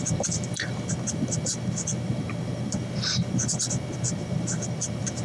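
Felt-tip marker writing on paper: faint, short scratchy strokes in an irregular run as an equation is written out.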